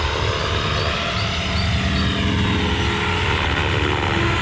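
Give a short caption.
E-flite F-16 with a 70 mm electric ducted fan flying overhead.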